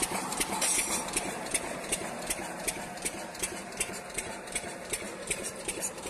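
Mercury stationary diesel engine running at high speed and belt-driving a water pump, with a steady beat of sharp knocks, about three a second.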